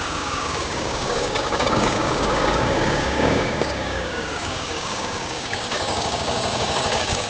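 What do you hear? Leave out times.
Piaggio X9 250 scooter engine idling with an even exhaust beat.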